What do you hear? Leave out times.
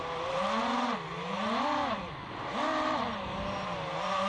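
Onboard sound of an FPV racing quadcopter's Lumenier 2204 2300 kV brushless motors and 5-inch props whining, the pitch swooping up and down constantly with the throttle during freestyle flying. The sound drops briefly a few times as the throttle is cut.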